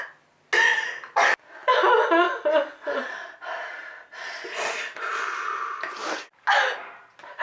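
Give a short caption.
A woman sobbing hard: a long run of short, gasping breaths, with wavering wails breaking through now and then.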